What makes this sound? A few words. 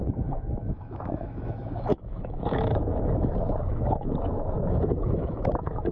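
water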